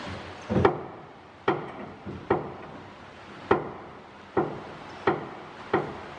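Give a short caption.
Clutch pedal and linkage of an old truck knocking as the pedal is pressed and released over and over.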